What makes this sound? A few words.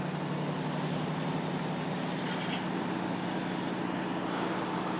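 truck engine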